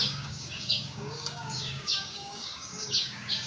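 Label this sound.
bird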